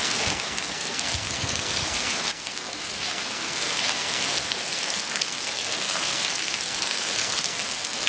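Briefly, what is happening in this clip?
Heavy typhoon rain pouring steadily onto a garden, gravel, paving stones and tiled roofs: a dense, even hiss.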